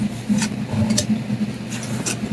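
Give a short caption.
Trading cards being handled and flipped through, sliding against one another.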